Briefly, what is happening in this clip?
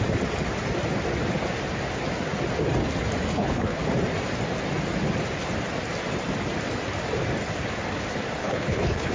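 Heavy rain pouring steadily, with low rumbles of thunder swelling and fading underneath.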